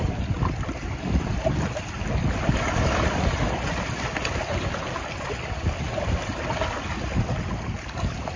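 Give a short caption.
Wind-driven waves lapping and splashing against shoreline rocks, with wind gusting across the microphone.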